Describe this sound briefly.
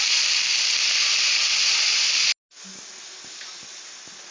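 Freshly drained green peas sizzling in hot mustard oil in a frying pan as they are stirred with a wooden spatula.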